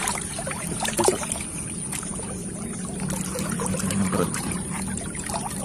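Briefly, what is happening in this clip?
Shallow stream water sloshing and splashing as hands and legs move through it, with scattered small splashes and knocks.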